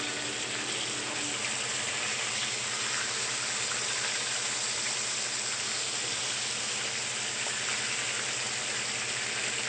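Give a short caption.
Whole fish frying in hot oil in a frying pan, sizzling steadily.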